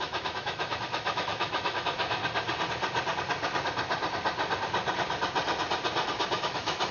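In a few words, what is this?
steam locomotive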